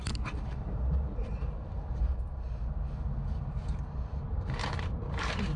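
Steady low mechanical hum, like a motor running nearby. Near the start come a few short scrapes and knocks of a rubber hose and wiring being handled, and about four and a half seconds in two brief rustles.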